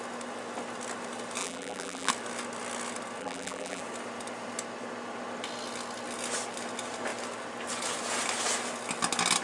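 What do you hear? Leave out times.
Two microwave ovens running with a steady hum while strings of Christmas lights inside them arc, giving irregular crackling and sharp snaps.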